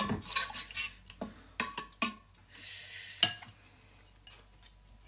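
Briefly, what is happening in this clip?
Metal spoon clinking and scraping against a ceramic bowl while stirring soup, in irregular clusters of clinks.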